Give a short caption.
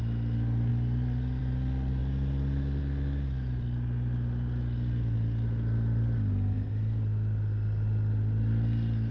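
Quad bike (ATV) engine running steadily under way, its note rising and falling with the throttle, with several brief drops as the throttle is eased.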